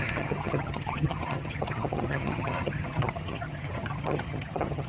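Sea water lapping against the hull of a small wooden outrigger boat, with scattered small knocks and clicks from the boat and the handling of a fishing line; a sharper low knock comes about a second in.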